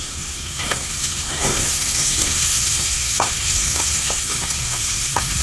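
Onion and spice masala sizzling in a nonstick frying pan, a steady hiss that grows a little louder about one and a half seconds in, with a few light clicks; cooked, ground beef is tipped into the pan from a bowl.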